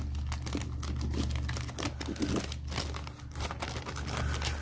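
Clear plastic zip-top bag crinkling and crackling irregularly as it is opened and its contents are handled, over a low steady hum.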